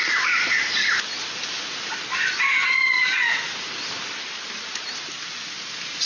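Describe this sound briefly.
Forest birds calling.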